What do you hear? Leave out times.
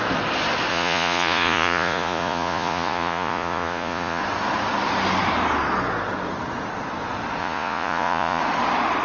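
Street traffic.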